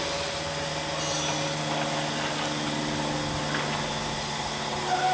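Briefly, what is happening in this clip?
A steam locomotive being turned on a railway turntable.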